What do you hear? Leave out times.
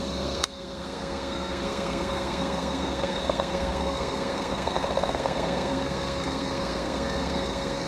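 Ryobi battery-powered caulk gun's electric motor and gear drive running with a steady whine as it pushes out polyurethane adhesive.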